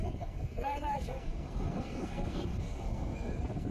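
Steady low outdoor rumble, with a short burst of a man's voice, like a laugh, about a second in.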